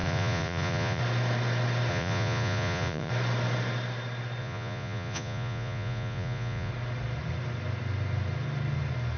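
Manual metal lathe running steadily with its spindle turning a half-inch aluminum bar in the chuck. The hiss over the hum eases about three and a half seconds in. A short knock and then a sharp click come as the tool on the quick-change tool post is swapped.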